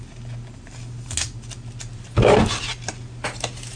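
Trading cards being handled on a table: a short scraping rustle a little past halfway, with a few faint clicks around it.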